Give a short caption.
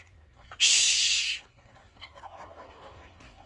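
A large flock of chickens clucking and chattering together.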